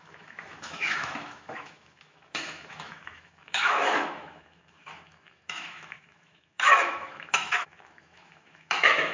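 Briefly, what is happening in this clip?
A spoon scraping and knocking against a bowl and a metal wok as mashed tomato is tipped into the simmering curry and stirred.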